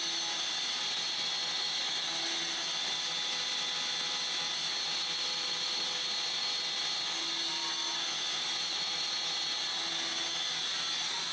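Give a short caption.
CNC lathe machining a brass part: a steady high-pitched whine over a hiss of cutting and spindle noise.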